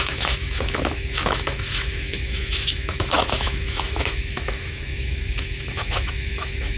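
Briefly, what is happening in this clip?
Scissors cutting through a folded paper envelope in a run of short snips, with paper rustling as it is handled.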